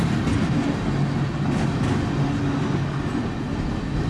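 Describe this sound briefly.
Freight cars rolling past on steel wheels: a steady rumble with clickety-clack as the wheels cross rail joints.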